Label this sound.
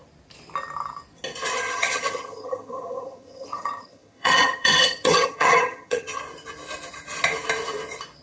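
spoon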